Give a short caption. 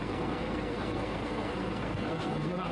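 Scattered distant shouts and calls from players across an open football pitch, over a steady background rush of noise.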